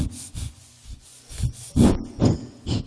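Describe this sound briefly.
Microphone handling noise.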